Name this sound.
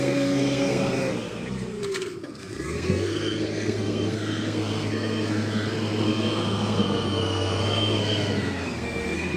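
engine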